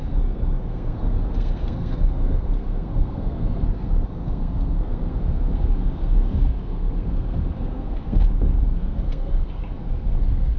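Steady low rumble of road and engine noise heard from inside a moving car's cabin, with a few faint clicks.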